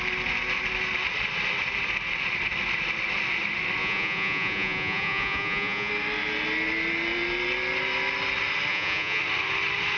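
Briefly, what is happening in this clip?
Honda CBR600RR's inline-four engine at racing speed, its revs climbing again and again and dropping at each gear change, under a steady rush of wind noise.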